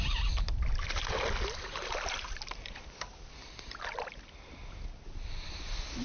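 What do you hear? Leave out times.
Water swishing and lapping against a kayak hull as it moves, in uneven swells over a steady low rumble.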